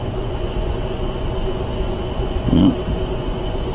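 Steady low background hum with a faint constant high whine, and no distinct event. A man says a short "yeah" about three quarters of the way in.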